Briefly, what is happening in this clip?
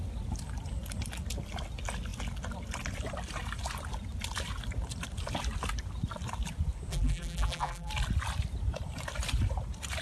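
Wet mud squelching and sloshing as hands scoop and pack waterlogged mud.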